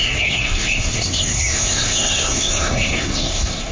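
Birds chirping in quick, short repeated calls, with a fast high-pitched trill in the middle.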